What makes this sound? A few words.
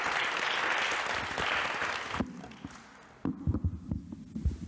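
applause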